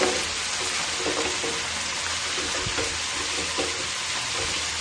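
Chopped onion and tomato sizzling steadily in hot oil in a pan while being stirred with a wooden spatula. There are a few light knocks of the spatula against the pan.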